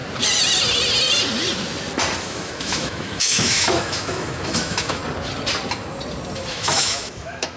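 Car assembly-line work: short hisses of compressed air from pneumatic tools, the loudest about three and a half seconds in, among scattered metal clanks and clicks.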